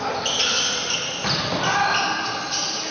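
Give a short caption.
A basketball bouncing on a hardwood gym floor during live play, amid indistinct voices, all echoing in a large hall.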